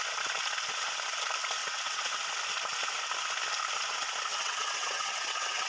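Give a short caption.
Steady hiss and splash of a full stream of water gushing from a submersible borewell pump's discharge pipe and pouring onto the ground.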